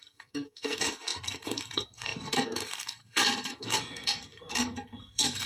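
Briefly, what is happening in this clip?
Irregular metallic clinks and taps of a steel heating-element flange plate being set and shifted on the rim of an electric water heater's tank.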